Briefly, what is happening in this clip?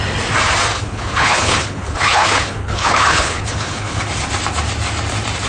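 Shampoo-lathered wet dog fur being scrubbed with a rubber bath glove.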